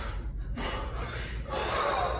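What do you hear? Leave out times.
Hard, rhythmic breathing from a lifter under effort.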